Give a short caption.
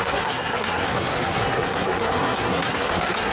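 Volvo EC750E L excavator and A60H articulated hauler at work: heavy diesel engines running steadily under continuous rattling and rumbling.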